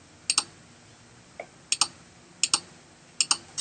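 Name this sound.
computer mouse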